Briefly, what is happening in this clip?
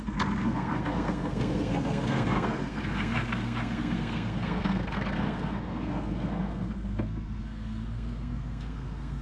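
Truck engine running steadily close by, a deep even hum with no change in speed.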